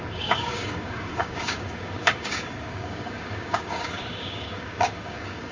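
Kitchen knife knocking on a plastic cutting board while raw meat is sliced: about five sharp taps, irregularly spaced, over a steady low hum.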